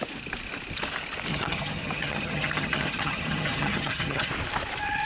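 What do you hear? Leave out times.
Mountain bike rolling over rough, rocky singletrack: tyre noise and rumble with frequent sharp clicks and rattles from the bike over rocks and roots.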